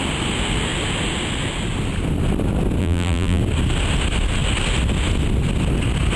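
Heavy ocean surf breaking, a continuous roar of waves and whitewater, with wind buffeting the microphone; it gets a little louder about one and a half seconds in.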